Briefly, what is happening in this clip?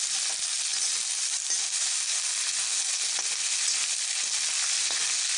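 Sliced onions and potato wedges sizzling loudly and steadily in hot oil in a steel kadhai.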